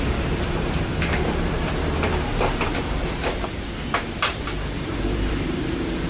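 Plastic body panels of a Suzuki Skydrive 125 scooter being pressed back into place by hand: scattered light clicks and knocks of the plastic, one sharper click about four seconds in, over a low rumble that swells near the end.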